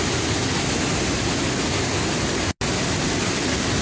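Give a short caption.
Floodwater from a full, overflowing dam pouring over its spillway in a steady, heavy rush.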